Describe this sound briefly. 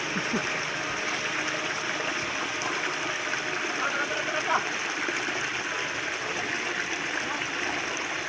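Steady rushing noise with no clear pitch, with a few faint short ticks scattered through it.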